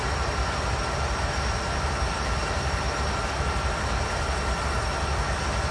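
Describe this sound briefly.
Norfolk Southern diesel locomotive idling while stopped, a steady low rumble with a few faint steady tones above it.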